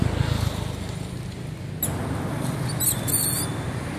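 A young macaque giving short, high-pitched squeaks about three seconds in, over a steady low background rumble.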